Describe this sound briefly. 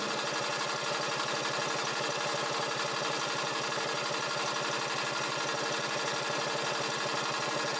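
Air compressor of a ČSD class 451 electric multiple unit, switched on from the driver's desk. It cuts in suddenly and runs loud and steady with a fast mechanical rattle.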